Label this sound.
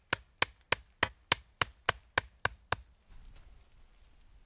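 wood cutting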